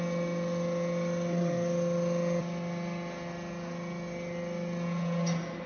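Hydraulic metal-chip briquetting press running: a steady mechanical hum made of several fixed tones. About two and a half seconds in, one tone drops out and the hum gets quieter. A short sharp clank comes near the end.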